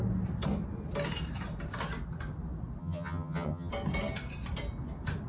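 Brass serving utensils clinking against the hooks of a black metal wall rack as they are hung up: a string of irregular light metallic clicks and taps.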